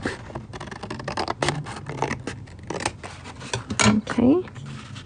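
Scissors cutting through a sheet of paper, a run of short snips with paper rustling. A loud sharp click comes about three and a half seconds in.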